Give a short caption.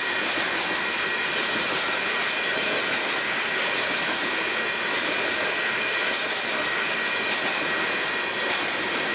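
A Union Pacific gravel train's freight cars rolling steadily past, a loud continuous rumble and rattle of wheels on rail, with steady high-pitched tones ringing over it.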